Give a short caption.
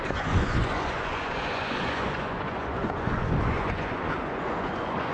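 Ice hockey play: skates scraping and carving on the ice under steady rink noise.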